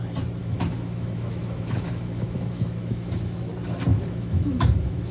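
A steady low hum from an electric fan running, with a few faint, scattered clicks and taps from handling a small plastic container.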